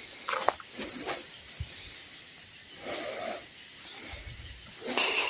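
Steady high-pitched chorus of night insects, with a few brief soft noises about half a second in, in the middle and near the end.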